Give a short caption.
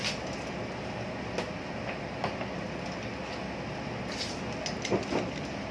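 A few light clicks and taps of hands handling the power-supply wires and connectors inside the open DVR, spaced irregularly over a steady low room hum.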